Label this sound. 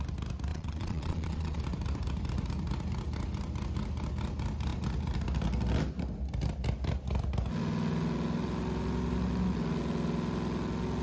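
truck engine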